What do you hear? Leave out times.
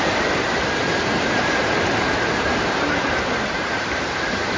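Sea surf: small waves breaking and washing up a sandy beach, a steady roar of rushing water.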